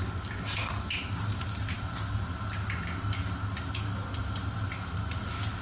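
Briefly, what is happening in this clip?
Scattered small pops and crackles of potato-and-whiting fritters frying in hot oil, over a steady low hum.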